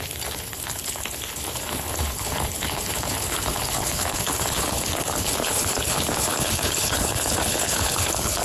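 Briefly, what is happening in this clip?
Eggs frying in a pan over a wood campfire.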